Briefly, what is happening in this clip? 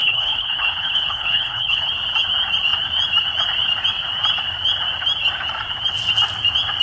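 A dense chorus of frogs calling steadily: many overlapping high-pitched trilling calls that merge into one continuous pulsing sound.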